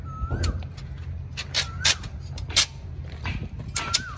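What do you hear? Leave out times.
Pliers and steel tie wire clicking against rebar as wire ties are twisted tight.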